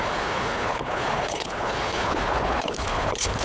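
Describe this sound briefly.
Hatchet chopping side branches off a felled conifer trunk: a run of sharp, irregular knocks.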